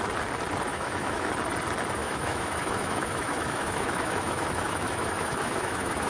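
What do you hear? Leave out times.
Steady rain falling in a forest, an even hiss with no breaks.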